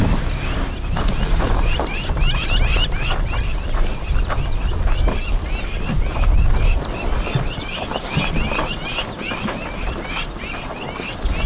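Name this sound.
bird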